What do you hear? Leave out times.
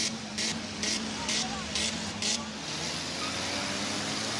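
Many demolition-derby cars' engines revving together, pitches rising and falling over one another as the cars push and ram.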